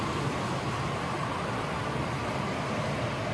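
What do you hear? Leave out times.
O-scale two-rail model of the Baltimore & Ohio "Columbian" passenger train running past on the layout track: a steady running noise that holds level throughout.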